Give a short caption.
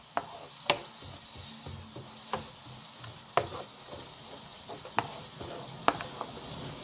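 Wooden spoon stirring diced onions frying in garlic butter in a large pan, knocking against the pan at irregular intervals over a faint sizzle.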